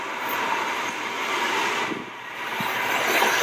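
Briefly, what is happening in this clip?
Street traffic noise: cars passing along the road, a hiss that swells and fades as each one goes by.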